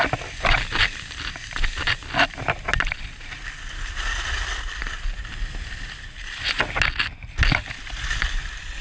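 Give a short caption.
Board or ski edges scraping and hissing over hard-packed groomed snow during a run down the slope, with low wind rumble on the microphone.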